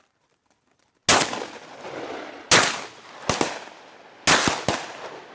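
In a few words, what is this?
shotgun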